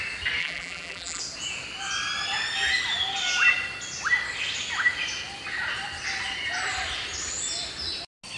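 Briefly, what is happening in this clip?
A chorus of several birds chirping and singing together, with many quick high chirps, whistled notes and sliding notes overlapping.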